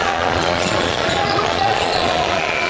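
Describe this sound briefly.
Basketball game sounds in a large gym: a basketball bouncing on the hardwood court, short high sneaker squeaks, and the overlapping chatter of players and spectators.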